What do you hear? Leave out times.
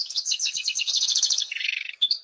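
European goldfinch singing.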